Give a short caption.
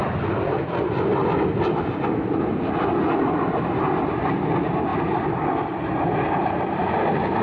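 JF-17 Thunder fighter's single Klimov RD-93 turbofan, a loud continuous jet roar as the aircraft turns overhead.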